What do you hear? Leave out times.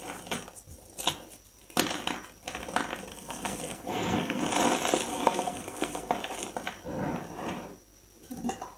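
Hands crushing and crumbling lumps of reformed gym chalk into powder.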